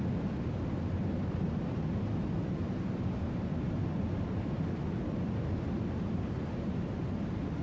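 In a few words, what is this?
waterfall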